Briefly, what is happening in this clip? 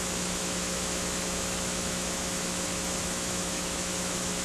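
Steady electrical mains hum with an even hiss, unchanging throughout, with no crowd or field sound: the audio track carries only hum in the recording chain.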